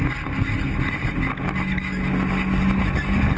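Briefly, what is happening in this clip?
Side-by-side UTV engine running hard while driving over sand, heard from the vehicle itself. The engine pitch steps up and down repeatedly as the throttle and speed change.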